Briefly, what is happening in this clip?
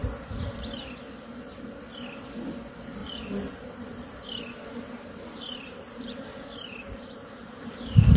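Honeybees buzzing at a hive entrance: a steady hum of many wings as they fly in and out.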